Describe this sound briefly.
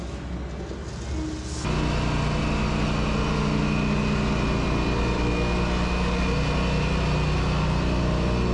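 Construction machine's engine running, its pitch rising and falling.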